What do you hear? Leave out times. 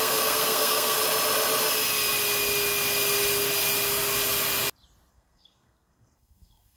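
Carpet-cleaning extraction machine running, its vacuum motor a steady whine over a rush of air as the upholstery wand draws across a mattress.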